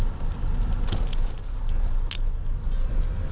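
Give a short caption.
Steady low rumble of a car driving.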